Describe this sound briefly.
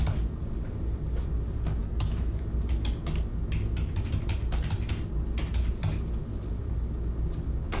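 Typing on a computer keyboard: irregular runs of key clicks, with a steady low hum underneath.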